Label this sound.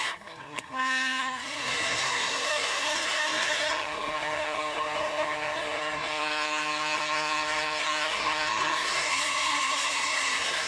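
car engine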